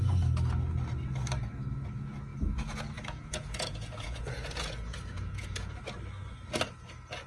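Irregular light clicks and taps of hard plastic parts being handled, as a 1/24-scale RC crawler's plastic body with a front cage is fitted onto its chassis, over a low steady hum.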